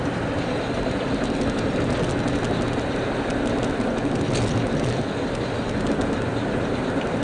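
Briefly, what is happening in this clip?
A car driving in freeway traffic: steady engine and road noise with a low drone, broken by a few brief knocks.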